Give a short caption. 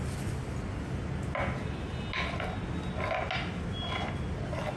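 Glass tumbler and small glass bowls set down and shifted on a wooden serving board.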